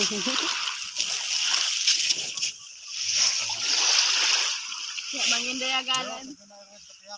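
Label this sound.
water splash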